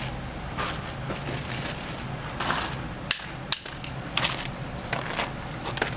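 Metal tongs clicking and clinking against a steel tray as fried croquettes are handled, with two sharp clicks about three seconds in, over a steady low hum.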